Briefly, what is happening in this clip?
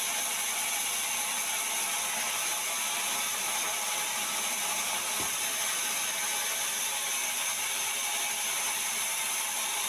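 Sawmill band saw running and cutting timber: a steady, loud hiss with several high whining tones held throughout.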